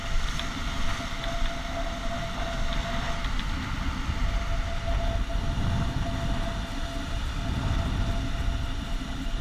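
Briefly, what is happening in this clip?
Wind rumbling on the microphone over surf washing onto a sandy beach, swelling and easing unevenly.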